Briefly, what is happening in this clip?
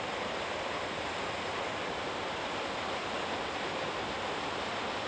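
Steady rushing of water from Aira Force waterfall and its rocky beck.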